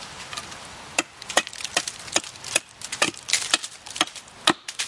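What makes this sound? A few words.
axe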